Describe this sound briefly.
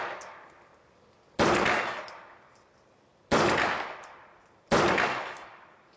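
A Schmeisser AR15-9 Sport 9 mm semi-automatic carbine fired in slow, aimed single shots.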